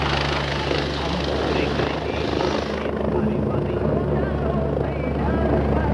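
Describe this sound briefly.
Helicopter coming in to land: the rotor and turbine run steadily as it descends, touches down on the field and sits with its rotor still turning, and a crowd's voices sound underneath.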